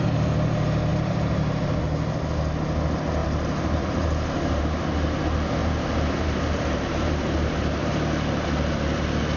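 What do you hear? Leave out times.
Rába-Steiger articulated tractor's diesel engine working under load, pulling a disc roller over a silage pile.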